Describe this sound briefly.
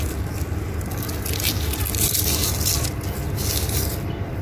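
Dry, papery hollyhock seed pod being handled and crumbled between fingers, giving crisp crackling in short bursts.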